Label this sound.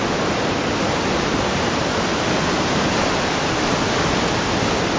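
ocean waves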